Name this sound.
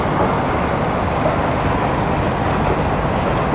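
diesel locomotive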